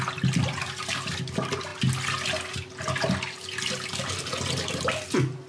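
Water sloshing and splashing in a metal pot as a soapy sponge is squeezed and wrung out in it, water dripping back into the pot.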